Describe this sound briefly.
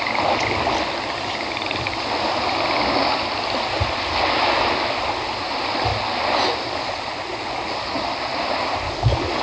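Steady rushing wash of surf-like water, a beach soundscape played over the theatre's sound system, with a few soft low thuds.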